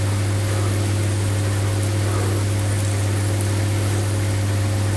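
A steady low hum with a few fainter higher tones over an even hiss, unchanging throughout, with no knocks or scrapes.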